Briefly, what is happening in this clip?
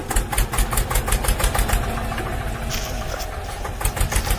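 Tractor engine running with a fast, even chugging beat.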